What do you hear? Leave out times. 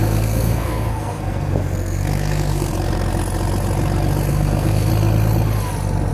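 Caterpillar D8 bulldozer's diesel engine working under load as it clears the road.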